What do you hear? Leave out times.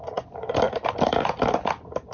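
Homemade LEGO pinball machine in play.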